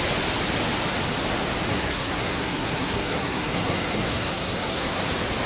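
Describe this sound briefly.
Waterfall and flooded, muddy river rushing through a rock gorge: a steady, unbroken rush of falling and churning water.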